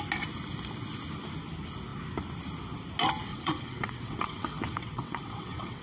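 Water and noodles bubbling in an aluminium pan over a wood fire, with scattered light crackles. A little over three seconds in there is a sharp metal clink, with a short ring, as the metal plate used as a lid knocks against the pan.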